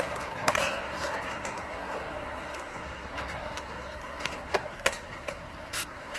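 A Blue Bay Shepherd gnawing a frozen raw tilapia: irregular sharp crunches and cracks of teeth on frozen fish and bone, spread a second or so apart.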